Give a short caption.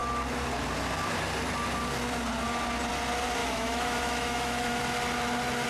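Crawler bulldozer diesel engines running hard under load while a dozer works to push a mud-bogged bulldozer free.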